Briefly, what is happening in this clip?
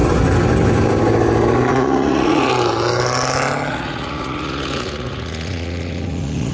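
A car's engine running loudly as it passes.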